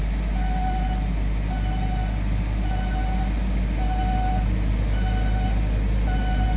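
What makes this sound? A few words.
crossing bell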